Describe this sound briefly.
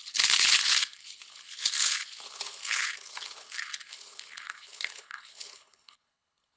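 Dry carved soap being crushed and crumbled in the hands, thin soap cones and shavings breaking up with crisp crackling and crunching.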